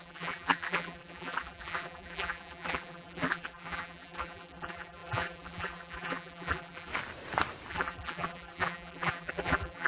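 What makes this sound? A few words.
footsteps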